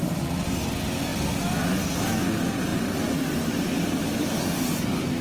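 A pack of motocross dirt bikes revving hard and accelerating off the starting line together, many engines running at once in a dense, loud mass of sound.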